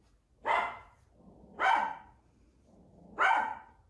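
A dog barking three times, with short pauses between the barks.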